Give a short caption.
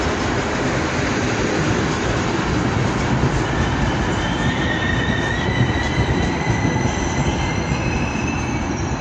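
Locomotive-hauled passenger coaches rolling past close by, a steady heavy rumble of wheels on rails.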